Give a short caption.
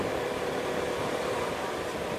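Honda scooter's engine running as it rides along, with a steady rush of wind and road noise.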